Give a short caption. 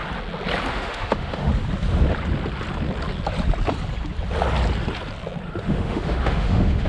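Wind buffeting the microphone over sea water slapping against a jet ski's hull, an uneven rushing that swells louder a few times.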